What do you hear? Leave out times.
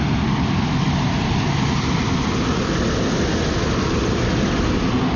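Case IH 7088 combine harvesting corn, its engine and threshing machinery running steadily.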